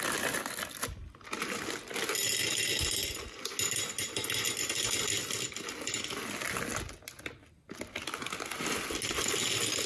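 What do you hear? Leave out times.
Plastic snack bag crinkling and rustling in the hands as it is worked open, in irregular spells with short pauses.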